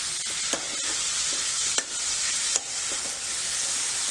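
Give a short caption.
Freshly added chopped tomatoes sizzling in hot desi ghee with fried onion and spices in a kadhai, a steady frying hiss. A steel ladle stirs them, clicking and scraping against the pan several times.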